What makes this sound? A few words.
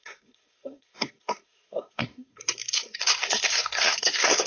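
card pack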